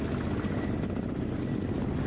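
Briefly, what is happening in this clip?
Ka-52 attack helicopters' coaxial rotors and engines running, a steady loud rotor chop.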